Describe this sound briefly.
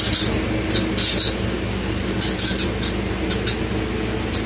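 Straw-cleaning brush scrubbing inside a reusable straw: short scratchy strokes in quick clusters.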